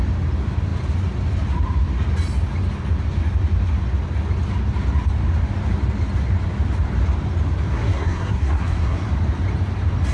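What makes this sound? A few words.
freight train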